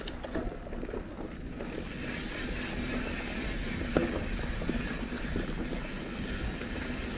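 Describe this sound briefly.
Santa Cruz 5010 mountain bike rolling over a dusty dirt singletrack: steady tyre rumble and chassis rattle, with wind buffeting the microphone.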